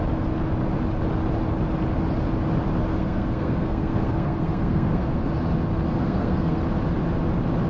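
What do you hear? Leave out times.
Husqvarna Svartpilen single-cylinder motorcycle cruising at a steady speed on the highway, its engine holding one steady note under heavy wind rush on the microphone.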